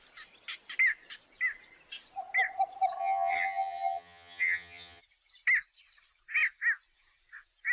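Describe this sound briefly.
Calls of Javan pond herons (blekok sawah) played as a bird lure.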